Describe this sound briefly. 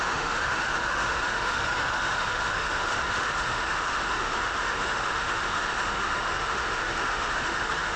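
Diesel engine of a Scania crane truck running steadily, powering the crane.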